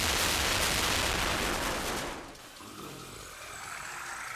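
A sudden, very loud rush of noise with a deep rumble, holding for about two seconds before it fades away.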